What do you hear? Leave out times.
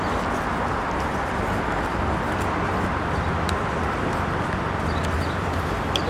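Steady city street background noise of traffic.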